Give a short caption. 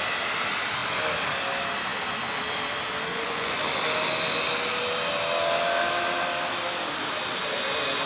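Engine whine of an aircraft flying overhead: several steady high-pitched tones, with lower tones sliding down and back up in pitch as it passes.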